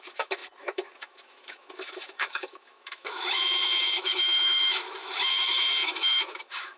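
Light clicks and rustles of a flex sheet and cutting mat being handled, then the motor of a Cricut Maker cutting machine whining steadily as its rollers draw the mat in: a stretch of about a second and a half, a pause, about a second more, and a short burst near the end.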